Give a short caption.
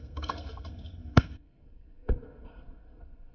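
Basketball bouncing on a hard court: a few light knocks.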